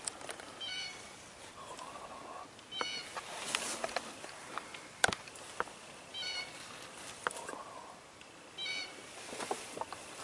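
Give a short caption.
Wild turkeys calling.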